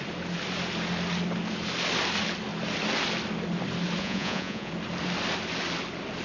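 A boat's engine running at a steady pitch, with water rushing and splashing along the hull in surges a little under once a second.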